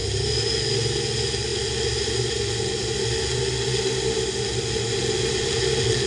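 Electric motors and propellers of a DIY octocopter running with a steady multi-tone whir, heard close up from a camera on its frame as it comes down to land. The sound drops suddenly near the end.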